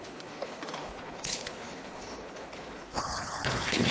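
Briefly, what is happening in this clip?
Battlefield gunfire and explosions: a string of sharp bangs, some with short rushing tails.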